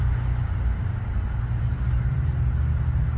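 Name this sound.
jet aircraft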